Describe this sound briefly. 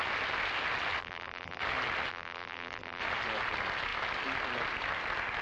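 Studio audience applauding steadily.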